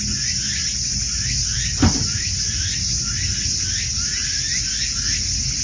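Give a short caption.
Steady outdoor chorus of singing insects.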